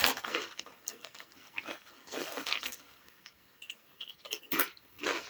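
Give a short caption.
Close-up chewing of Doritos Nachos tortilla chips: crisp, irregular crunches.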